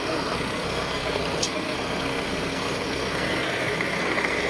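Farm tractor's diesel engine idling steadily.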